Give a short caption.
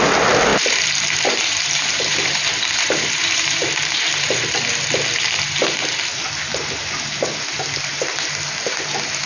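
Chopped onion, garlic and coriander frying in oil in a non-stick pan, stirred with a wooden spatula that taps and scrapes against the pan.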